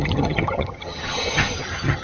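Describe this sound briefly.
Scuba diver breathing through a regulator underwater. Each exhaled breath bubbles out in a low rumbling surge.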